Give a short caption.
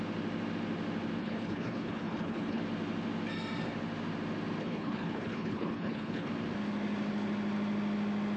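Wood-Mizer LT70 band sawmill running under load, its engine running steadily while the band blade cuts through a pine log.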